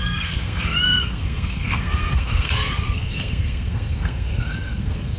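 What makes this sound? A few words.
animal calls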